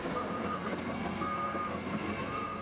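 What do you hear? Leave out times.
Cat 568 forest machine tracking across the ground.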